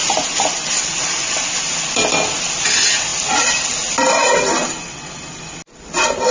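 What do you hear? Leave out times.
Masala-coated chicken sizzling in oil in a steel pan while a metal spatula stirs it, scraping and clinking against the pan.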